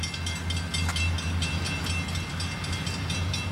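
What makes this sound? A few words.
train horn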